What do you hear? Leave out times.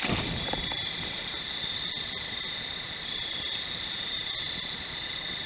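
Crickets chirring steadily in a continuous high drone.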